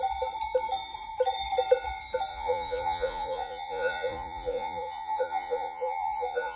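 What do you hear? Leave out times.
Many bells worn by a grazing sheep flock clanking irregularly and overlapping, several different bell pitches ringing at once.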